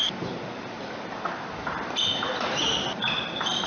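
A table tennis rally: sharp clicks of the ball off bats and table, and, in the second half, several brief high-pitched squeaks of players' shoes on the court floor.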